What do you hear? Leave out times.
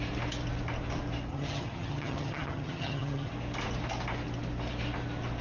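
Irregular metallic clinks and rattles of a kinkajou and a bushbaby clambering on a wire-mesh cage and its metal fittings, over a steady low hum.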